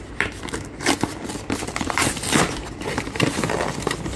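Cardboard box of coffee capsules torn open by hand along its perforated strip: irregular tearing and crinkling with sharp clicks of cardboard, the loudest about halfway through.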